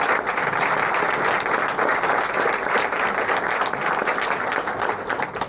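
Audience applauding: dense clapping that thins out about five seconds in, ending in a few scattered claps.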